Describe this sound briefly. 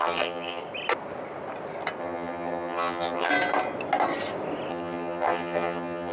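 Metal camping cookware clinking and clattering as it is handled.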